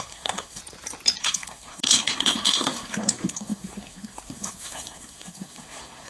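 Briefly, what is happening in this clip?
A dog feeding from a Peck-O-Matic demand feeder.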